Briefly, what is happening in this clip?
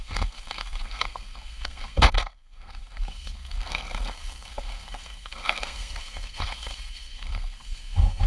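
Plastic bum sled (dupolot) sliding fast down a packed snow slope: a continuous scraping hiss of snow under the sled, with wind buffeting the microphone and many sharp knocks as it runs over bumps.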